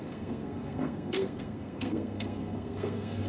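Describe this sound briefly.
Cabinet doors under a bakery counter being opened, and a flat cardboard cake box pulled out from inside.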